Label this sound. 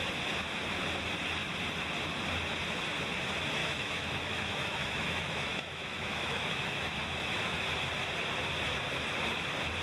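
cave stream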